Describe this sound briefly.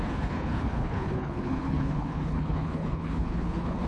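City street traffic: cars driving past, engine and tyre noise.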